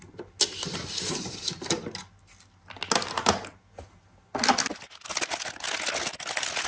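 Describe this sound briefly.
Plastic clicks, snaps and scraping of a NAS's tool-less drive tray and a 3.5-inch hard drive being fitted together and slid into the drive bay. Scattered sharp clicks come first.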